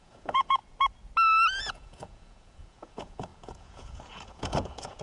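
Hunting dog whining close by: three short whimpers, then a longer whine that rises in pitch at its end. A few light knocks follow.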